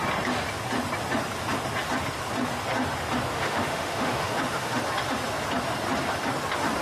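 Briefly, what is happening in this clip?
Hunslet Austerity 0-6-0 saddle tank steam locomotive working hard uphill. Its exhaust beats bark from the chimney in a quick, even rhythm over a steady hiss of steam.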